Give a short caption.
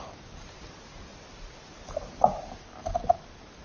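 Footsteps on a bare, gritty concrete floor: a handful of sharp steps, unevenly spaced with pauses, and light scuffing of grit between them.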